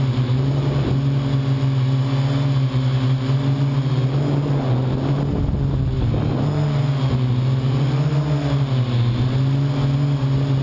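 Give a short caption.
Parrot AR.Drone quadcopter's electric motors and propellers whirring loudly and steadily at close range, the pitch wavering up and down as the motors change speed in flight.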